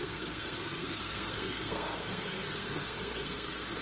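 A steady low hum and rumble with no change in level throughout.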